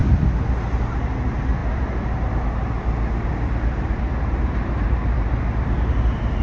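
Windhoff multi-purpose vehicle pair rumbling steadily along the track as it pulls away: a low diesel drone with wheel and rail noise.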